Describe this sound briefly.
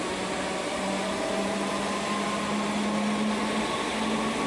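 Long multiple-unit train running along the track, a steady rumble with several humming tones that slowly bend in pitch.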